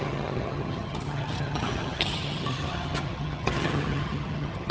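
Badminton rackets striking shuttlecocks in a large hall: a string of sharp hits at irregular intervals, the loudest near the end, over a steady background of hall noise.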